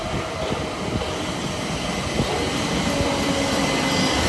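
Class 377 Electrostar electric multiple unit approaching, heard as a steady electric whine with a few faint held high tones, growing gradually louder.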